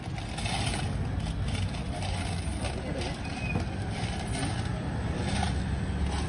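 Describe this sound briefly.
Busy street ambience: a steady low traffic rumble with indistinct voices talking in the background and a few short clicks.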